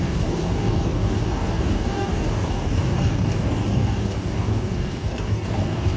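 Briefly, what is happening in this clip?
British Rail Class 50 diesel locomotive 50042 pulling away at close range.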